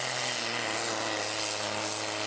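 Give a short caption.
International Harvester 1066 pulling tractor's turbocharged diesel engine running flat out under full load as it drags the sled, its revs wavering through the pull.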